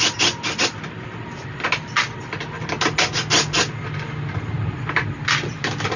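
Irregular clicks and knocks of hands working at the plastic bodywork and fuel-tank fittings of a small ATV, over a faint low hum.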